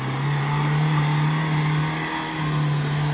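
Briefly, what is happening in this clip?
Mahindra Thar 4x4 engine revving under load as it drives through soft sand.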